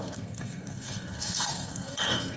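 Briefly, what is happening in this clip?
A steel spoon stirring shredded cabbage in a glass bowl, scraping and clinking against the glass in irregular strokes.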